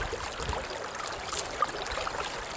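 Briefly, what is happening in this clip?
River water flowing steadily over a riffle, an even rushing sound, with a few brief low rumbles at the bottom of the sound.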